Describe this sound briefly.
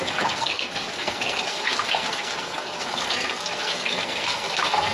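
Water sloshing and splashing in a bucket as gloved hands work in it, with many small irregular splashes and drips throughout.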